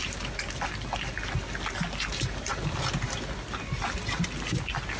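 Litter of young puppies eating from a metal food tray: faint, scattered little clicks and mouth noises.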